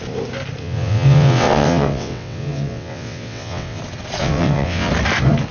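Toyota Tacoma pickup's engine revving in short bursts as it crawls over boulders, loudest about one and a half seconds in, with scattered clicks and knocks of tyres and rock.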